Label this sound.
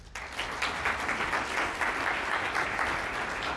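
applause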